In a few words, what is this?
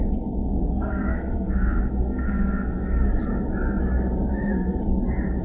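pencil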